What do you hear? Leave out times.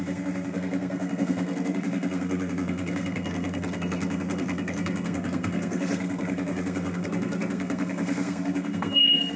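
LG front-loading washing machine in its service test mode, its drain pump running with a steady hum.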